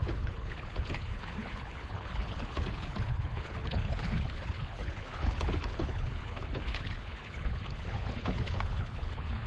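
Sailing boat under way while racing: wind buffeting the microphone in a steady low rumble, with water rushing past the hull and scattered short splashes and knocks.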